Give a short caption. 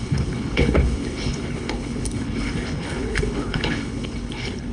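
Plastic spatula stirring a pan of vegetables simmering in coconut milk curry, with sharp clicks and taps against the pan now and then.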